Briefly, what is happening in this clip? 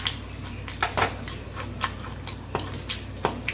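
Close-miked mouth chewing a mouthful of tortilla chips and taco salad, open-mouthed, with soft, irregular crunches and wet smacks.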